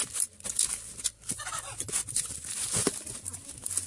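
Bubble wrap and a cardboard box being handled and pulled open: irregular crinkles, rustles and small knocks.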